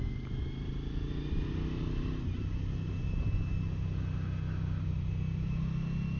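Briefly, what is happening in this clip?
Motorcycle engine running under way, with wind and road noise.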